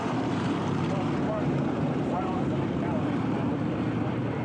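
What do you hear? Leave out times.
Several hobby stock dirt-track race cars' engines running together at low speed, a steady loud drone whose pitch slowly rises and falls as the cars circle the track at a slow caution pace.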